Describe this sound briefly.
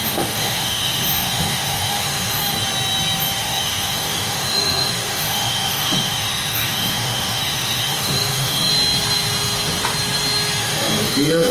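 High-speed electric rotary carving tool with a small bit, running steadily with a high whine while texturing hair detail into wood. Its pitch wavers slightly as the bit works.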